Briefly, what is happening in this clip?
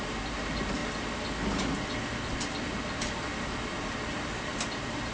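Cabin noise inside a National Express coach running at low speed: a steady engine and road rumble with faint rattles.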